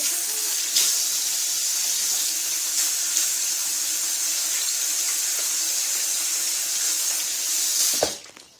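Water running from a sink tap while hands are washed, a steady hiss that stops about seven and a half seconds in with a knock as the tap is turned off.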